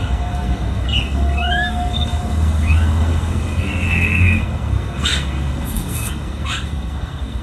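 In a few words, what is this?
bird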